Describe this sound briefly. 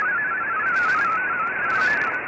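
MFSK digital-text signal from a shortwave broadcast, played through an Icom IC-R8600 receiver in AM: a rapid, steady warble of stepping tones in the upper-middle pitch range. It sits over a hiss of shortwave band noise, with a few brief crackles.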